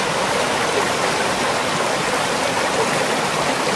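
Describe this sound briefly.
Steady rush of a small two-tier waterfall, about 7 m high, pouring into its pool: an even, unbroken sound of falling water.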